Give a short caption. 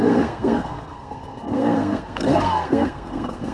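Enduro dirt bike engine revving in short throttle bursts.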